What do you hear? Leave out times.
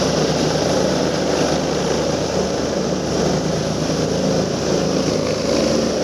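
DRF Luftrettung rescue helicopter hovering and descending to land close by: steady beat of the rotor and the whine of its turbines.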